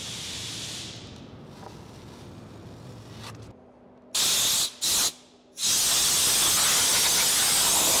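Masking tape peeled off a car's painted A-pillar with a short tearing hiss, then three loud blasts of compressed air from a blow gun, sharply on and off, the last held about three seconds.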